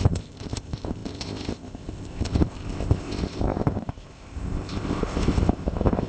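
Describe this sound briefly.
Wind buffeting the microphone of a bicycle-mounted camera while riding, with the rumble of tyres on a concrete path and frequent small knocks and rattles from bumps.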